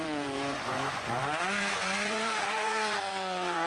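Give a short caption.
Trabant 601 rally car's two-stroke twin-cylinder engine revving hard.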